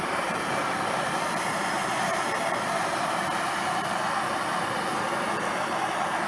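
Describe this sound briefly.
MAP gas hand torch burning with a steady hiss as its flame heats the seized steel cap of a clutch master cylinder.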